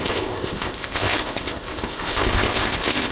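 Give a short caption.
Domestic pigeons cooing in a loft, broken by several short knocks and rustles.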